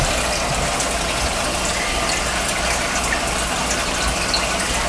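Aquarium water trickling and bubbling steadily, with many small drips and bubble pops.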